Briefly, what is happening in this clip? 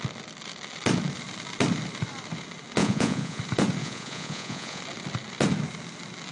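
Aerial firework shells bursting, bang after bang.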